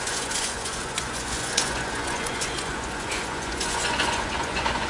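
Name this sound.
chinchilla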